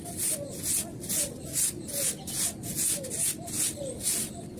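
A stiff stick broom sweeping a rough concrete floor in short, even strokes, about two swishes a second.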